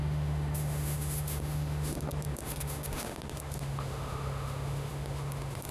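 Grey squirrel's claws scratching and clicking on a wooden beam as it moves about, with a quick cluster of sharp clicks about halfway through, over a steady low hum.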